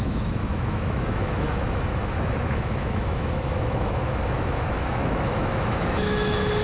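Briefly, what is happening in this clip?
Yamaha R15M motorcycle's single-cylinder engine running on the move, with heavy wind and road noise.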